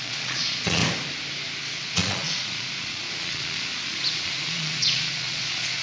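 Two short dull knocks about a second apart, over a steady low hum and hiss.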